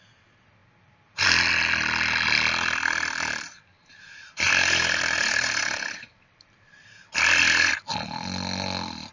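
A man's voice making three long, rasping breathy exhalations of about two seconds each, with mouth open and no words.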